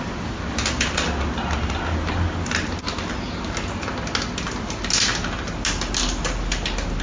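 A small red snack packet holding a single chip being torn and unwrapped by hand: scattered short crinkles and crackles of the wrapper, in a few clusters.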